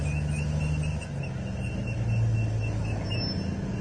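M48 tank driving off, its engine running with a low note that shifts about a second in, while its steel tracks give a high, steady squeal that stops near the end.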